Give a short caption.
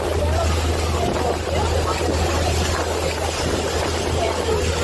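A motorboat running at speed: a steady low rumble under the rush of its foaming wake, with people's voices heard over it throughout.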